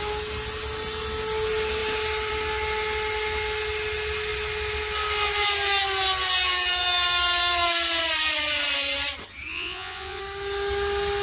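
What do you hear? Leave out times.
Handheld rotary tool with a cut-off disc cutting through a body-panel lip: a high steady motor whine whose pitch sags several times as the disc bites under load, dropping out briefly a few times.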